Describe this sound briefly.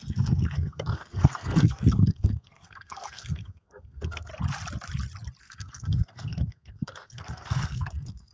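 Sea water lapping and splashing against a small wooden boat while a fishing longline is hauled in by hand.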